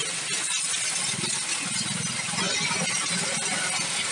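Pressure washer running, its pump humming steadily under the hiss of the water jet spraying a muddy tyre and wheel arch.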